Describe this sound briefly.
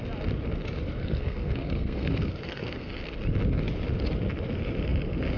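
Wind buffeting the microphone of a camera on a bicycle riding over snow-covered ice, under the rumble and crunch of homemade studded road tyres.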